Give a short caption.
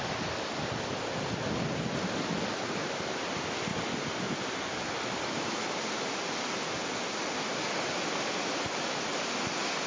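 Surf washing and breaking on a sandy beach, a steady rushing hiss.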